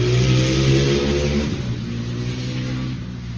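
Motorcycle engine running at high revs on the track. Its pitch drops about a second in and the sound fades as the bike moves away.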